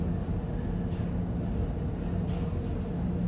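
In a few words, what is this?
vehicle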